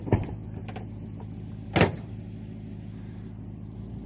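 Pickup truck engine idling steadily, with a few sharp knocks, the loudest about two seconds in.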